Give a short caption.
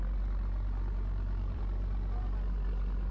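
Fishing boat's inboard engine running steadily with a loud low drone.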